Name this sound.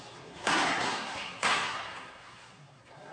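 badminton racket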